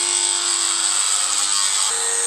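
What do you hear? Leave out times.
Handheld Dremel-type rotary tool with a carving burr, power carving wood: a continuous motor whine with grinding noise. Its pitch shifts up and down several times as the burr bites into the wood and eases off.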